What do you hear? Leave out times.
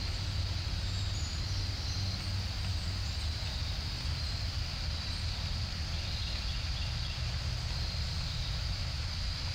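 Steady open-country outdoor ambience: a constant low rumble under a steady high-pitched drone, with scattered faint bird chirps.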